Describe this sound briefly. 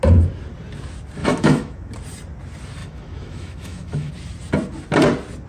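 Hand scuff-sanding the old finish on a wooden drawer front with a sanding sponge.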